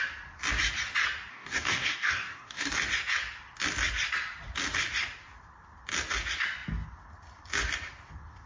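Knife finely chopping fresh coriander on a cutting board, in short runs of quick strokes about once a second.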